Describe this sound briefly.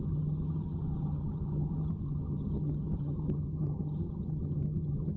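Muffled low rumble of water against a camera's microphone held underwater in a swimming pool, steady throughout.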